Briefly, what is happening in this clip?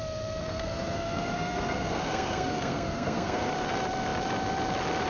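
FPV quadcopter's electric motors and propellers whining in flight, the pitch drifting gently up and down with throttle, over a steady rushing hiss.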